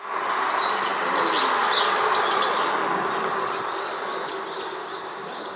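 An insect buzzing steadily close by, easing off over the last couple of seconds. Small birds sing short, repeated high chirps in the background.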